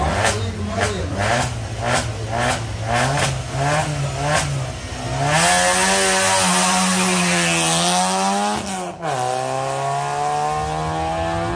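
Citroën C2 rally car's engine blipped repeatedly, about twice a second, then revved hard as the car launches from the start line, rising in pitch through the gears with a sudden drop at each upshift, about three and four seconds after the launch.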